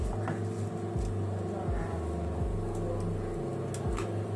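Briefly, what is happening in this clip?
Wooden rolling pin rolling chapati dough on a wooden board, with a few sharp knocks, over a steady machine-like hum in the room.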